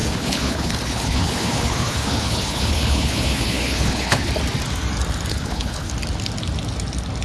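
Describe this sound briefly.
Traffic on a wet city street.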